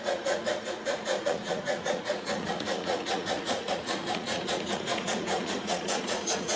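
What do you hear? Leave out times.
Gauge 0 model steam locomotive running with steam sound, its exhaust chuffing in a rapid, even beat.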